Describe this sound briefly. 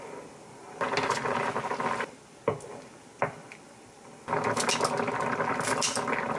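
A pot of rosé tteokbokki simmering: the creamy sauce bubbling, with kitchen scissors snipping green onion into it and clinks of utensils against the pot.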